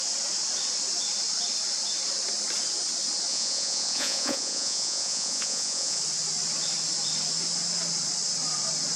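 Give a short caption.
Steady, high-pitched drone of an insect chorus, unchanging throughout.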